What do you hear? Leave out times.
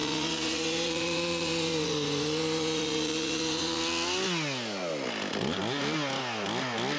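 Stihl Farm Boss two-stroke chainsaw cutting into mimosa stumps.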